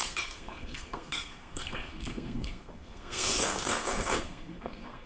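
Close-up wet eating sounds: chewing with sharp mouth clicks, then a long hissing slurp of spicy noodles about three seconds in, lasting about a second.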